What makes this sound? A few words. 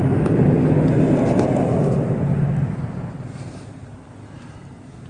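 vehicle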